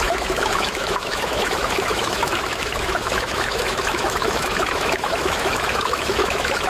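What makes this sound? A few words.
running water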